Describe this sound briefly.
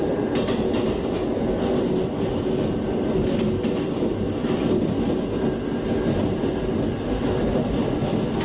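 Cabin running noise of a JR Kyushu 787-series electric express train at speed: a steady rumble with scattered light clicks from the wheels on the track.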